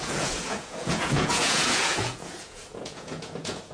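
Lid of a large cardboard box being lifted off: a knock about a second in, then a loud rustling slide of cardboard, then a few light taps.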